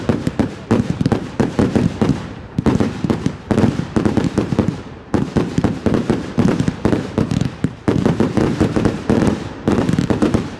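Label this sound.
fireworks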